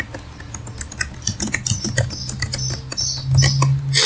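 Typing on a computer keyboard: a quick, irregular run of light key clicks as a short line of text is typed, over a faint steady low hum.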